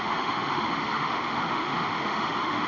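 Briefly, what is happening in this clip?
Steady, even rushing hiss with no breaks or changes.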